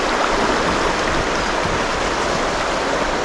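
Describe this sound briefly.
Shallow creek water running over a shale and gravel riffle: a steady rush of water.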